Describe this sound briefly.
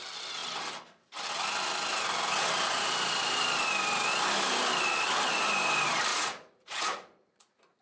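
Cordless power driver running a bolt into a bumper mounting bracket: a short burst.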